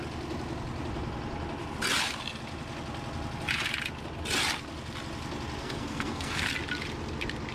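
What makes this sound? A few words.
shovel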